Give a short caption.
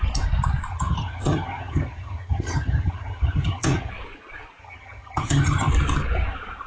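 Computer keyboard keys clicking at an irregular pace, a few presses at a time.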